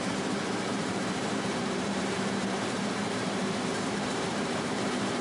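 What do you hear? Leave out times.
1954 Belliss & Morcom high-speed enclosed compound steam engine running steadily, driving a grid-connected generator: an even machine noise with a steady low hum.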